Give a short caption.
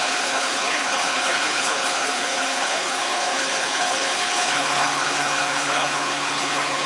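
Steady din of running machine-shop machinery, CNC machining centres: a constant hum with several steady whining tones.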